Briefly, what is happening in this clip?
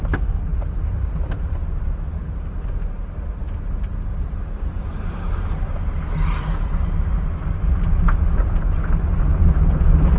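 A vehicle driving, recorded by its dashcam: a deep steady road and engine rumble.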